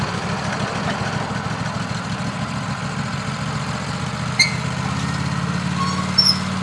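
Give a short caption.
Woodmizer LT15 Go sawmill.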